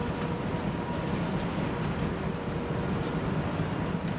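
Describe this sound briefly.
Heavy diesel machinery, excavators clearing demolition rubble, running steadily with a deep continuous rumble and some clatter.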